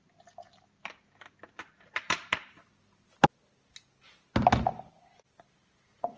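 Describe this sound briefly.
Plastic bottles and a plastic cup handled on a kitchen bench while a drink is being mixed.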